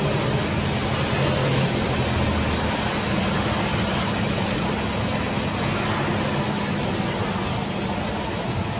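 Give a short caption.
Electrolux EWF85761 front-loading washing machine in its high-speed spin at 850 rpm: a steady whirring hum with a high whine.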